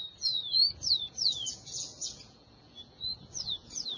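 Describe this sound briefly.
Rufous-collared sparrow (tico-tico) singing in repeated bouts of quick, downward-sliding high whistles, about six bouts with short pauses between, over a faint steady high tone.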